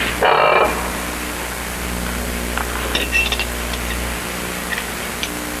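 The metal arm of an articulated lamp creaks once as it is pulled into position, a loud half-second sound just under a second in. A few faint light clicks follow about three seconds in, over quiet room tone.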